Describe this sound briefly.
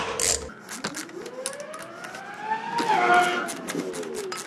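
Socket ratchet clicking in short irregular runs as it loosens the 10 mm axle clamp nuts on a motorcycle's front fork.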